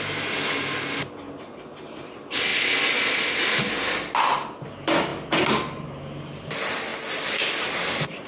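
Small metal parts from a Bajaj three-wheeler engine's clutch being handled: three sharp metallic clinks a little past the middle, the first the loudest, over a hiss that starts and stops abruptly several times.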